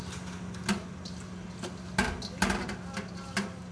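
Raw pork slices being rubbed with seasoning by hand in a stainless steel bowl, the meat and hands knocking against the steel a few times, over a steady low background hum.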